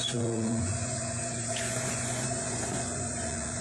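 A steady machine-like hum with a constant hiss running underneath, unchanging in pitch and level.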